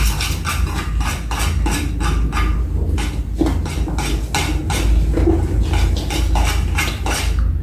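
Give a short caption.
A spoon scraping and knocking against a glass baking dish while it vigorously stirs a sticky slime mixture of glue, shaving foam and fabric softener.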